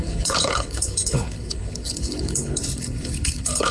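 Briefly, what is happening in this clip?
Mentos candies dropped through a cut-off bottle-top funnel, clattering into a plastic bottle in several spells of rapid clinks, with knocks of plastic bottles being handled.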